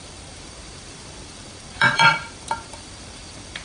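Mamey sapote pit set down on a plate: two sharp knocks close together about halfway through, with a short ring, then a couple of faint taps.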